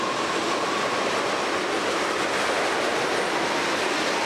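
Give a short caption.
Freight train rolling past at close range.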